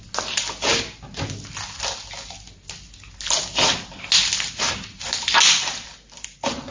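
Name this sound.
slime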